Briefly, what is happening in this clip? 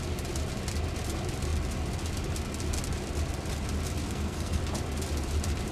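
Cabin noise of a Jaguar I-PACE electric car on a wet road.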